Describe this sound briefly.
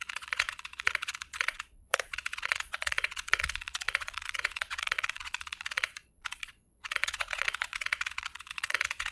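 Fast, continuous typing on a mechanical keyboard with stock, unlubed Gazzew Boba U4T tactile switches (68 g) and Cherry-profile PBT keycaps in an aluminum Tofu65 case: a dense clatter of keystrokes with a few brief pauses.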